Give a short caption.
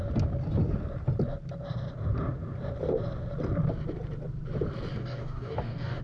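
Boat motor running steadily, with wind on the microphone and a few light knocks.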